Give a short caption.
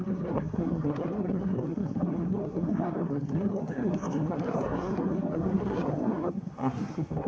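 Wind buffeting the camera's microphone: a loud, steady rush with a few brief lulls.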